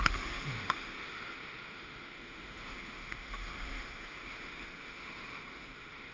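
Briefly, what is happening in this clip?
Rushing whitewater around a kayak running a rapid.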